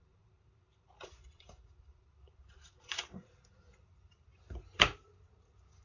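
Light handling of craft supplies on a desk mat: a few soft, separate clicks and taps, the sharpest about five seconds in, as a clear stamp is lifted off the card and an ink pad is moved.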